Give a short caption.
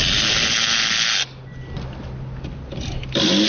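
Power tool running in two bursts.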